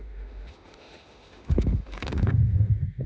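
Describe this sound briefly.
Water splashing and sloshing, with wind buffeting the microphone, in uneven loud bursts.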